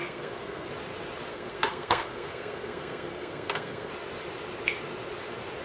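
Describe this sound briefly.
Small plastic clicks from the mouse and keyboard navigating a web page.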